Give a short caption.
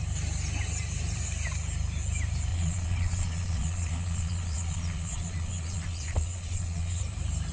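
Outdoor ambience at a pond: a steady low rumble with faint, scattered high chirps of small wild animals and a couple of light clicks.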